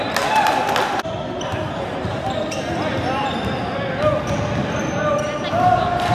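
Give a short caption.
Sounds of an indoor basketball game: a ball bouncing on the court and voices of players and spectators, echoing in a large gym hall.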